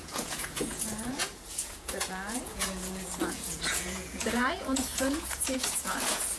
Ruppichteroth, inside super market
recorded june 25th, 2008, around 10 p. m.
project: "hasenbrot - a private sound diary"
Ruppichteroth, Germany